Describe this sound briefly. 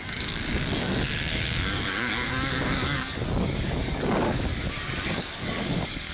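Vintage motocross bikes racing past, their engines revving hard and falling back as the riders work the throttle through the turns.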